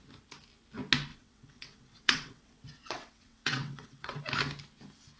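Hard plastic clicks and taps as the hatch and canopy of a toy RC speedboat are handled and pressed onto the hull, with a short scraping rustle about three and a half seconds in.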